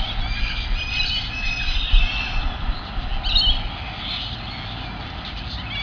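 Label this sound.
birds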